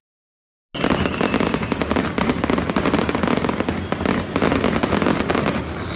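After about a second of silence, fireworks start going off in a loud, dense, continuous crackle of rapid bangs, with a falling whistle near the end.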